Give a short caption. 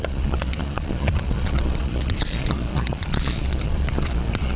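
Wind and driving spray buffeting the microphone over a loud, steady low rumble of the Horseshoe Falls, with many sharp clicks of water drops striking the mic.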